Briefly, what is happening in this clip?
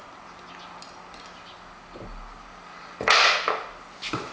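A steel Allen wrench clinking and scraping as it is worked into a screw's socket in the cast-iron body of a vise.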